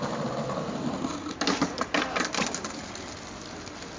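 Skateboard wheels rolling over stone paving, with a cluster of sharp clacks and knocks of the board against the stone about one and a half to two and a half seconds in.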